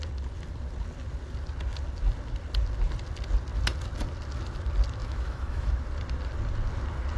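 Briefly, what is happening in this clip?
Wind buffeting the microphone of a camera mounted on a moving bicycle without suspension, with scattered sharp clicks and rattles as the bike goes over rough asphalt.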